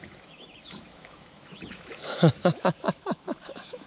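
A person laughing: a quick run of about eight short 'ha' bursts, each falling in pitch, that starts about two seconds in and dies away.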